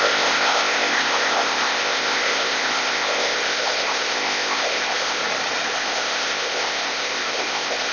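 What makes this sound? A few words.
stream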